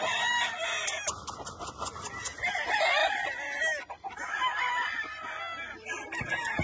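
Gamefowl roosters crowing and chickens clucking, with several calls overlapping.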